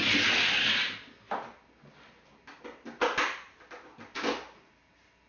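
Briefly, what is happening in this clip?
Household items being moved and set down on a countertop while a portable electric stove is put in place.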